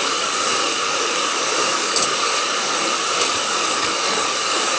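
Electric hand mixer whipping egg whites and sugar into a stiff meringue foam: a steady motor whir with the beaters swishing through the whites, and a couple of brief clicks.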